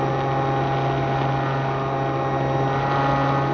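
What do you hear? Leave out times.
Electric motor and propeller of an RC model airplane droning steadily in flight.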